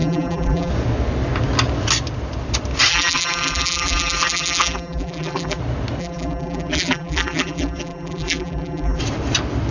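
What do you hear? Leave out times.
Plastic housing of a Honeywell HW-690 window fan being handled and pulled apart by hand: repeated clicks, knocks and plastic rubbing over a steady low hum.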